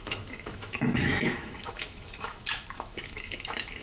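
Close-miked handling and mouth noises: a short muffled sound about a second in, then a sharp click and small rustles and clicks as a large corned beef sandwich on rye is lifted off a wooden board.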